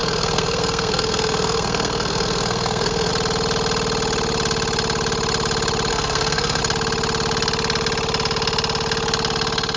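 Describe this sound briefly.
168F 196cc single-cylinder air-cooled diesel engine cold-started at about 20°F, its air intake pre-heated by a small flame.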